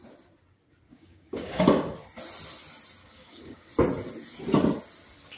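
Kitchen tap turned on about a second in, water running into a metal sink while hands are washed after handling raw chicken, with three clunks against the sink.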